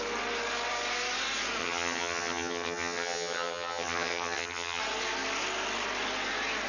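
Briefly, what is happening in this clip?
A field of historic sports racing cars passing at speed, several engines overlapping and rising in pitch again and again as they accelerate through the gears.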